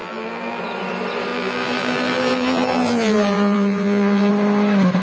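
Citroën C3 Rally2 rally car's turbocharged four-cylinder engine running at high revs and growing louder as it comes closer. Its pitch drops in two steps, once about halfway through and again near the end.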